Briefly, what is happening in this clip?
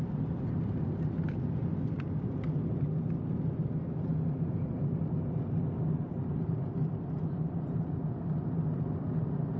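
Steady cabin noise of an Airbus A350-900 in cruise: a low, even rush of airflow and engines.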